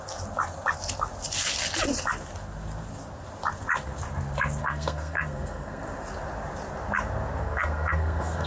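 Mallards feeding up close, with short quacks and sharp pecking clicks scattered irregularly throughout. The clicks come thickest from about three and a half to five and a half seconds in.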